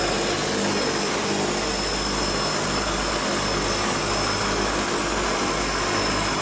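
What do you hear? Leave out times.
De Havilland Canada DHC-6-300 Twin Otter's Pratt & Whitney PT6A turboprop engines running steadily with a high turbine whine, heard from inside the cabin.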